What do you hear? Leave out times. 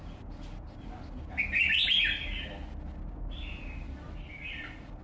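Red-whiskered bulbul singing.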